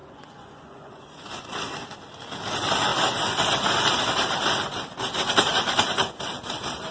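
Compost being scooped from a drum and poured into a bag: a dense crackling rustle of falling granules and handled bag, starting about two and a half seconds in.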